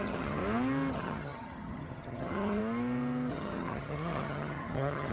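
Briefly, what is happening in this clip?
Ski-Doo 850 two-stroke twin snowmobile engine revving up and down in quick, repeated throttle bursts, pushing through deep powder.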